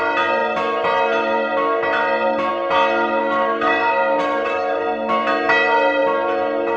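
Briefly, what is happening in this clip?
The church's swinging bells ring together close up in the belfry: a peal from two 1952 Rincker bells and a 1759 Johann Peter Bach bell, with strike notes including a' and c-sharp''. Clapper strikes fall irregularly and overlap, over a steady hum of the bells' lingering tones.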